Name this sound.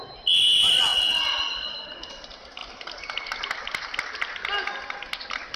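time signal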